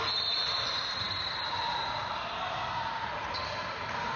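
A basketball bouncing on the court during a game, over a steady background din.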